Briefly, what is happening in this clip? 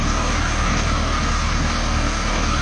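Diesel locomotive engine idling: a steady low rumble.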